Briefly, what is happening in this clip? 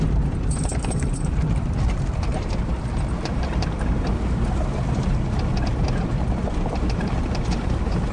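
Inside a vehicle driving on an unpaved gravel road: a steady low engine and road rumble, with tyres crunching over gravel and frequent short clicks and rattles throughout.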